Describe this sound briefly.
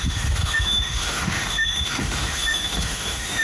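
A long-handled float working wet cement render on a concrete block wall, in irregular scraping strokes and dull knocks.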